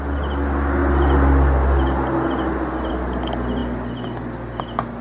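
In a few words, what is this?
cricket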